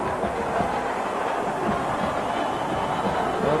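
Stadium crowd noise: a steady, even din of many voices in the stands.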